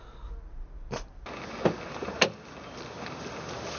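Car door clicks and knocks as a man climbs out of a car, over a steady outdoor hum. The sharpest clicks fall about two seconds in, with another near the end.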